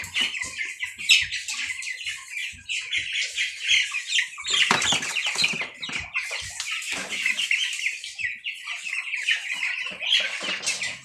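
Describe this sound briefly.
A flock of broiler chickens peeping and calling continuously in a high chorus. Several louder bursts of wing flapping and scuffling break in as birds are handled in the cage.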